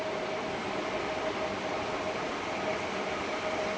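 Electric multiple unit rolling slowly into a station platform: a steady running noise with a constant whine.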